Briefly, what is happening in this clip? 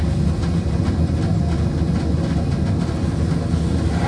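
Steady rumble of a cable-car gondola running into its station, heard from inside the cabin.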